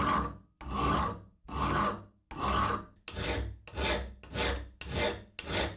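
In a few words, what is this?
file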